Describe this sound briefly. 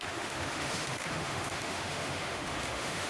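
A group of mountain bikes rolling past over cobblestones.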